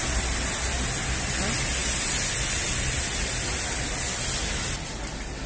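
Steady outdoor background noise while walking: a hiss with a low rumble, like wind on the microphone, and faint voices. It drops noticeably about five seconds in.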